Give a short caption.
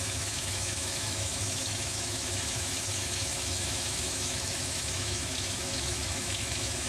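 Pieces of meat deep-frying in hot oil in a frying pan.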